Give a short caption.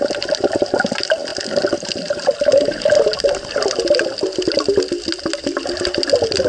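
Water rushing and gurgling around an action camera held underwater while snorkeling, over a constant crackle of fine clicks.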